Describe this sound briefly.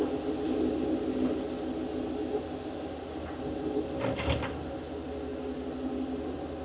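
A 6.2-litre LS3 V8 with a hot cam, fitted in a restomodded AM General M1123 Humvee, heard from inside the cab as it drives slowly.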